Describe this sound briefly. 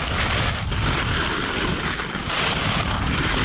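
Wind rushing over an action camera's microphone at speed, mixed with Sled Dogs snow skates scraping over packed snow.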